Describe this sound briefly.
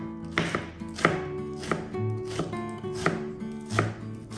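Chef's knife chopping green onions on a plastic cutting board.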